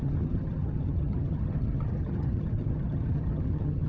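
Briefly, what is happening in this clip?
Steady low rumble of a passenger train carriage rolling slowly out of a station, heard from inside the carriage.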